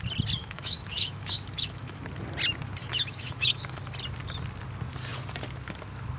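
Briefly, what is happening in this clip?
Javan mynas calling.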